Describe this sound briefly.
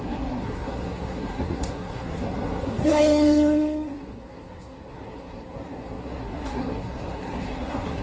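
Kawasemi Yamasemi diesel railcar running along the line, with a steady rumble of wheels and engine.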